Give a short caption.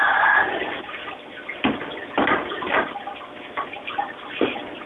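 Wooden bed slats knocking against the bed frame as they are laid into place.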